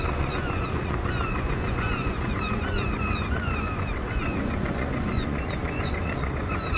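Gulls calling over a harbour, many short rising-and-falling cries one after another, over a steady low rumble of harbour ambience.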